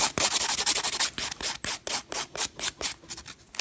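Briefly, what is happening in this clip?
Hand nail file rasping back and forth in quick short strokes across an acrylic-powder nail, shaping down the bulky, uneven coat.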